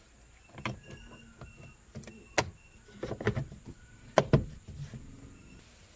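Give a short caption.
Plastic clicks and knocks as a Toyota Corolla's power window switch panel is handled and pressed back into the door armrest trim.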